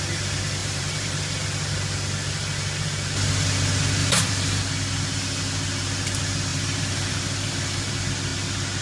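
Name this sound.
workshop hum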